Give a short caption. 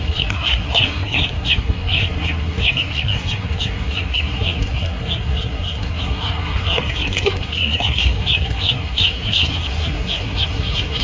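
A group of ducklings peeping continuously: many short, high peeps overlapping in quick succession, over a steady low rumble.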